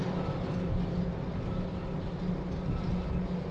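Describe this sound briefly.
Steady mechanical hum of the Sandia Peak aerial tramway's cables and sheaves at the upper terminal tower.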